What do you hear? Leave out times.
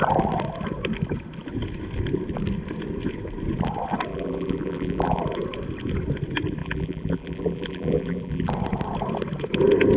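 Muffled underwater sound: low sloshing and gurgling of water moving around the submerged camera, with irregular bumps and short bubbling swells.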